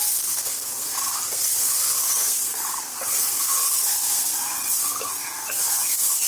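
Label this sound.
sizzling food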